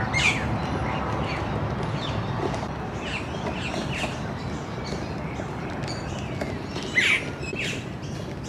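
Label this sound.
birds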